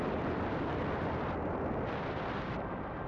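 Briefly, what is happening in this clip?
Motorcycle riding at speed.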